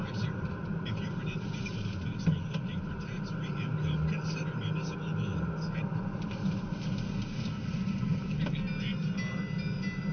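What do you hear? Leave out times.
Steady low engine and road noise inside the cabin of a car being driven.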